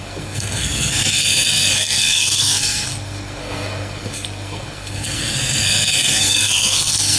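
A VG10 steel nakiri knife's edge scraping along a wet whetstone in sharpening strokes: two stretches of scraping hiss, each about two and a half seconds long, with a pause of about two seconds between them.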